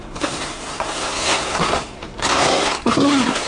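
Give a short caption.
Thin plastic shopping bag rustling and crinkling in irregular bursts as it is handled and rummaged through.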